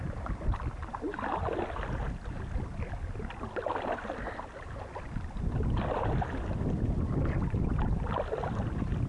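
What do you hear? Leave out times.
Kayak paddle strokes.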